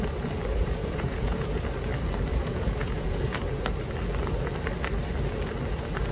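Steady rain falling, with scattered single drops ticking, over a low rumble.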